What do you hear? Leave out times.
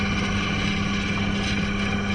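Record Power DML305 wood lathe running steadily while a bowl gouge cuts the inside of a spinning cherry wood bowl.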